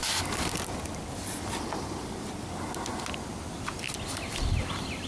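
Footsteps on dry ground, with scattered sharp clicks and snaps, a short rustle at the start, and a soft low thump of a step about four and a half seconds in.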